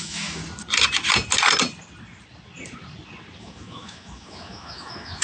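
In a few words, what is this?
air rifle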